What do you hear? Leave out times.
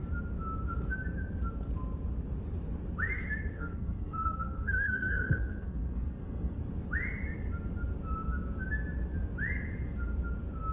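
A person whistling a short tune.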